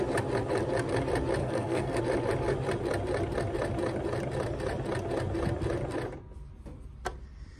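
Electric domestic sewing machine stitching a seam through cotton fabric at a fast, even rhythm, stopping abruptly about six seconds in. One sharp click follows about a second later.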